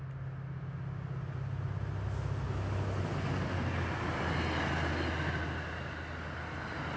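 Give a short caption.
MBTA commuter rail train passing at speed.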